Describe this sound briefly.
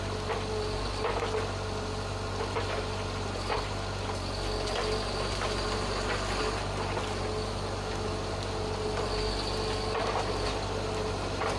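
John Deere 810E forwarder's diesel engine running steadily, with a steady whine while its crane loads logs.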